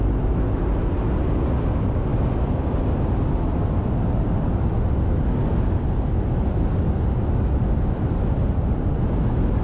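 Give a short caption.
Steady rush of a moving car's road and wind noise, heaviest in the low end, with wind buffeting the microphone.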